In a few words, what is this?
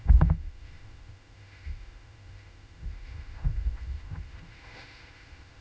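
kayak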